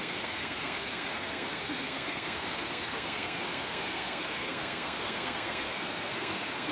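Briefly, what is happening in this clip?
River water rushing steadily over a shallow rapid.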